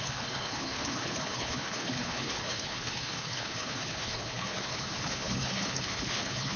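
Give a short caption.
Water running steadily from a garden irrigation hose onto a planting bed.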